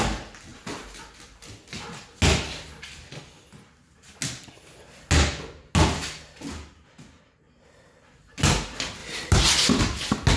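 A series of irregular thumps and knocks, a few scattered through the first half and several close together near the end.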